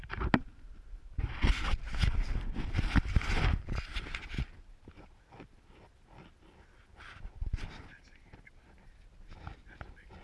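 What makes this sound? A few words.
footsteps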